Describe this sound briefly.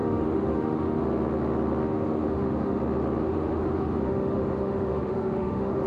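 Powered paraglider's paramotor engine and propeller running steadily in flight.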